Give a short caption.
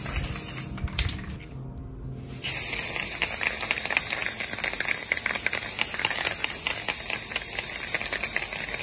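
Aerosol spray-paint can hissing in long steady sprays.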